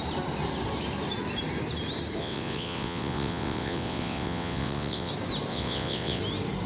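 Road traffic of trucks and motorbikes passing close by, a steady rushing noise. Small birds chirp over it, with a quick run of chirps later on.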